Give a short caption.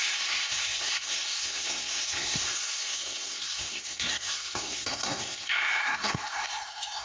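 Whole spices (bay leaves, dried red chillies and cumin seeds) sizzling steadily in hot mustard oil in a metal kadai, with a spatula clicking and scraping against the pan as they are stirred.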